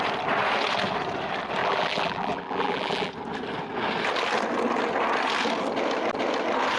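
Walnuts in the shell being stirred and scooped with a wooden board, a rustling, rattling swish that swells roughly once a second with each stroke.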